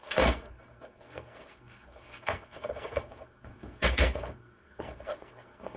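Handling knocks on a tabletop: one sharp knock, a few light taps, then a louder double knock about three and a half seconds in as a diamond painting is laid down on the table, followed by faint rustling.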